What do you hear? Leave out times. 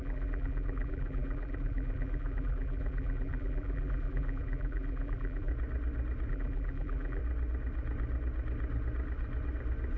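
Harley-Davidson Road King Classic's V-twin engine slowing.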